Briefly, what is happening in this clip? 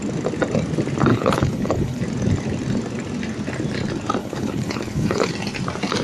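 Bicycle rolling over a brick-paved sidewalk, rattling and jolting on the paving, with sharper knocks now and then.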